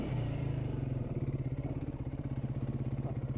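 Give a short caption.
KTM enduro dirt bike engine running.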